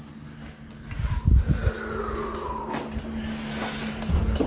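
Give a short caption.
Old wooden cupboard door creaking on its hinges as it is opened, giving two drawn-out falling squeals.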